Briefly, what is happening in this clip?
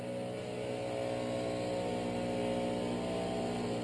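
Gas-powered backpack leaf blower running steadily, its engine note wavering slightly up and down in pitch.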